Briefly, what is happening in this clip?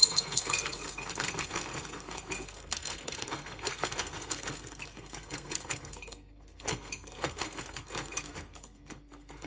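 Chocolate drops poured from a plastic bag into a cup on a kitchen scale.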